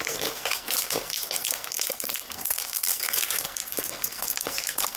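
Shiny plastic wrapper of a chocolate wafer bar crinkling and tearing open close to a clip-on microphone, a dense run of crackles.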